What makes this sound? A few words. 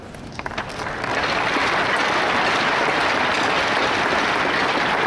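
crowd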